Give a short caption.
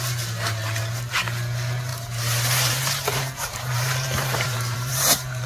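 Rustling and crackling of leafy wild-vegetable shoots handled and dropped into a woven bamboo basket.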